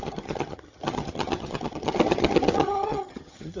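Rapid crackling and rustling of packaging as an item is pulled out of a box. About three seconds in comes a short wavering cat's meow.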